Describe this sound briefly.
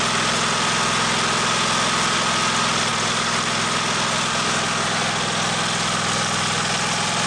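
Engine running steadily at an even idle on wood gas from a gasifier, through a servo-controlled throttle body, with a faint steady whine above the hum.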